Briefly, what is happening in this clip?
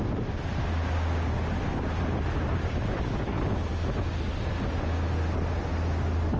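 Wind buffeting the microphone over the steady low drone of twin Mercruiser 5.7-litre V8 sterndrive engines driving a boat at speed, with the rush of the wake behind.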